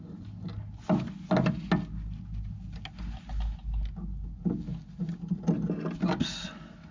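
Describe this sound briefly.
Knocks and clicks of metal parts being handled on a dump-body tailgate latch linkage.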